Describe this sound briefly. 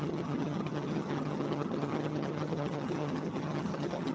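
Many djembes and other hand drums played together by a drum circle: a dense, steady rumble of overlapping hand strikes with no gaps.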